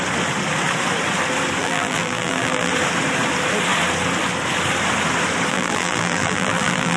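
Motorboat under way at towing speed: a steady rush of churning wake water with a low engine hum underneath.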